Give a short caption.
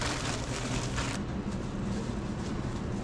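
Steady low hum of shop equipment.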